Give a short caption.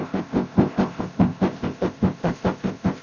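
Exhaust beats of BR Standard Class 7 'Britannia' Pacific 70013, a two-cylinder steam locomotive, working a train: a fast, even rhythm of chuffs.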